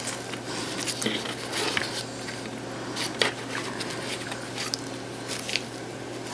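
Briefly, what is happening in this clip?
Light handling noises on a craft table.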